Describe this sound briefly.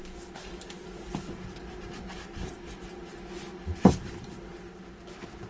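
Large cardboard box being handled and shifted on a tabletop: scattered taps, knocks and scrapes.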